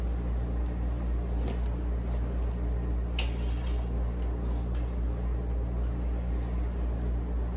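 Steady low hum with a few faint clicks and rustles; near the end a recurve bow is shot, two sharp snaps a fraction of a second apart as the string is released and the arrow strikes.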